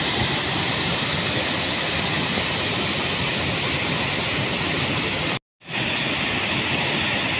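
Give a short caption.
Water pouring down a dam spillway.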